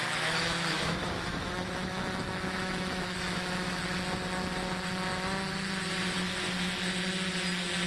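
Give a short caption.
DJI F450 quadcopter's motors and propellers whining, heard loud and close from a camera mounted on the drone.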